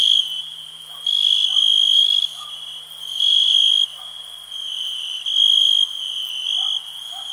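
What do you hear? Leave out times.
Night chorus of crickets and frogs.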